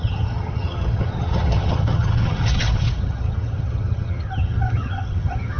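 Distant wild turkey gobbling, peaking about three seconds in, over a low steady rumble. A few short, separate calls follow near the end.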